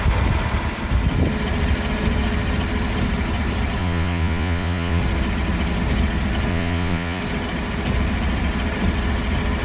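A vehicle engine idling steadily, with a few brief low rumbles near the start.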